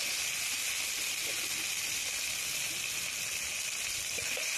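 Chopped capsicum, tomato and onion sizzling steadily in butter in a large pot over a portable stove, with no stirring.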